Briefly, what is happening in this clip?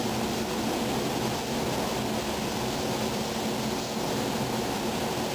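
Steady rushing drone of a spray booth's ventilation with the hiss of compressed air through a gravity-feed spray gun as clear coat is sprayed; a low hum runs underneath and the sound does not change.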